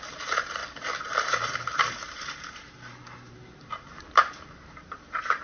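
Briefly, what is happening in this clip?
Plastic shrink-wrap crinkling and tearing as a DVD case is unwrapped, played through laptop speakers.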